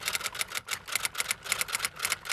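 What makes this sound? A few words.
typewriter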